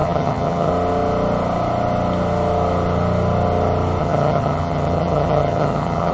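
Steady mechanical hum with several unchanging tones in it, cutting in abruptly a moment in after dead silence; a sharp click at the very end.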